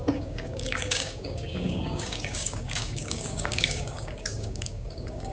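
A person biting into and chewing a piece of chocolate, with short crisp clicks and crunches from the mouth over a steady low hum.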